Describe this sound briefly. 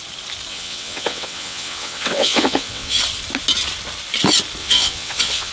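Onions frying in hot oil in an iron kadai, sizzling faintly and steadily, while a metal spatula stirs them.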